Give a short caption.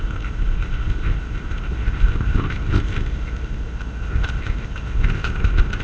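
Mountain bike ridden down a dirt singletrack: tyres rumbling over the ground and the bike rattling over bumps.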